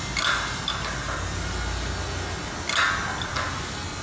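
Steel jacking test rig under rising load: two sharp metallic clanks with a brief ring, about two and a half seconds apart, each followed by a fainter tick, with a low rumble between them.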